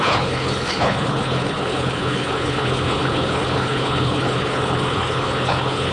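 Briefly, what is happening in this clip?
Case IH Maxxum tractor's diesel engine idling steadily.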